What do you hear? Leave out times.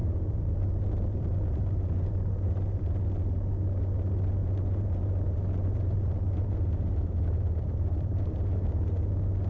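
Alpi Pioneer 300's Rotax flat-four engine and propeller idling steadily just after a choke start, heard from inside the cockpit.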